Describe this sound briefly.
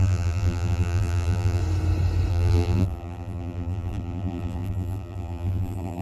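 Diesel engines of heavy construction machinery running in a steady low drone.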